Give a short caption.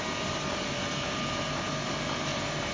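Roland Rekord sheet-fed offset printing press running: a steady mechanical running noise with a constant tone sitting over it, even and unchanging.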